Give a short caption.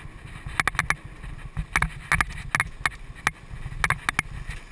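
Mountain bike riding over a bumpy dirt singletrack, heard from a helmet-mounted camera: a steady wind rumble on the microphone with irregular sharp clicks and rattles as the bike and mount jolt over the trail.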